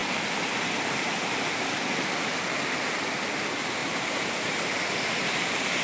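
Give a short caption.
Muddy, silt-laden floodwater rushing down a steep rocky gully, a steady, loud rush of water: a small hillside channel running full with rainy-season runoff.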